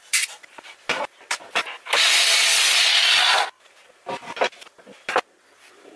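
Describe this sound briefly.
Workshop sounds.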